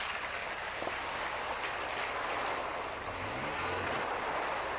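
Ford Ranger pickup ploughing into a deep muddy puddle, water splashing and sloshing around its wheels, with an engine revving up a little past three seconds in and holding there.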